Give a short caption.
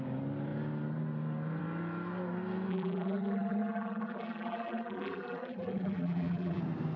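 Several modified dirt-track race cars' engines running hard together, each rising and falling in pitch again and again as the drivers rev, lift and change gear through the corners and straights, with the engines overlapping throughout.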